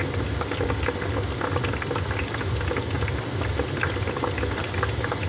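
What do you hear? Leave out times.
Sunflower seeds roasting in a hot metal pot, sizzling as they are stirred with a wooden spoon, with a dense patter of seeds rattling and scraping against the pot.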